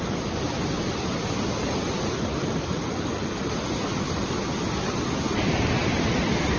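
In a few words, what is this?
waterfall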